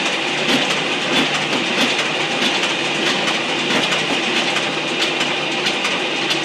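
Single-colour Hamada offset press running a print job, with its vacuum pump on, as sheets feed through and come out. It runs steadily with a regular, repeating clack from the machine's cycle.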